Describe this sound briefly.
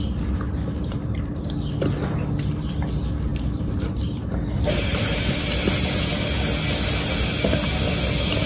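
Doberman gnawing a big bone: scattered clicks and scrapes of teeth on bone.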